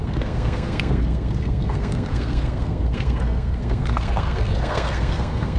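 Wind noise on the microphone over water sloshing around legs wading through shallow river water, with small scattered splashes.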